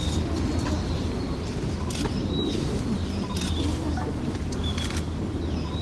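Small birds chirping in short high calls, with about five sharp clicks scattered through and a steady low hum underneath.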